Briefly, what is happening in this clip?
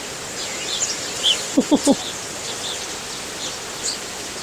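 Small birds chirping in the background, many short high chirps, over a faint steady high tone.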